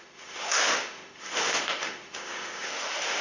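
Thin clear plastic bag crinkling and rustling as a cap is pulled out of it, in a few loud rustling bursts (the loudest about half a second in), then softer rustling that fades near the end.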